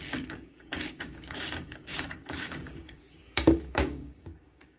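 Hands and tools working on a washing machine's water inlet valve: a run of short rasping scrapes about every half second, then two knocks about three and a half seconds in.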